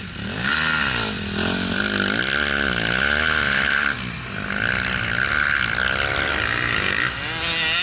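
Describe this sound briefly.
Motocross bikes running on a dirt track, their engines revving up and down as the riders work the throttle and shift, the pitch repeatedly rising and falling. Louder stretches come and go as bikes pass nearer.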